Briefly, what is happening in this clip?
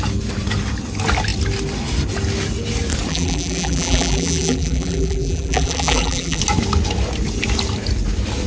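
Dogs eating wet food from a bowl: irregular wet lapping and smacking with small clicks, over camera-handling rumble.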